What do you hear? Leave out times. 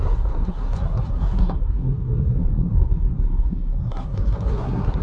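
2022 Nissan Leaf electric car driving through heavy rain, heard from inside the cabin: a steady low rumble from the tyres and road, with the hiss of rain on the roof and windshield.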